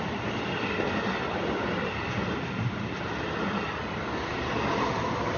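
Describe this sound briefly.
A red-and-yellow Keihan 8000 series electric train passes close by at speed.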